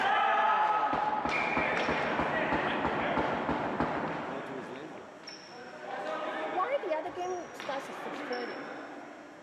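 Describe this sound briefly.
Ball hockey play on a gymnasium's hardwood floor: sticks and ball clacking and knocking in sharp, irregular hits, with players shouting to one another. The hall's echo rings after each hit.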